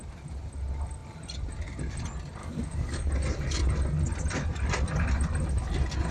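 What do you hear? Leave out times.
Maruti Omni's small three-cylinder petrol engine running under load, heard from inside the van's cabin.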